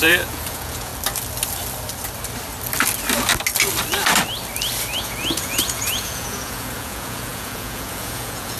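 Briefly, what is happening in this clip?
A soffit board being pried loose from the eaves with a flat metal hive tool.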